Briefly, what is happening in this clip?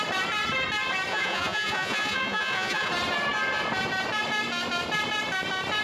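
Basuri telolet multi-tone air horn on a tour bus playing a fast tune without a break: short notes stepping up and down, several tones sounding at once.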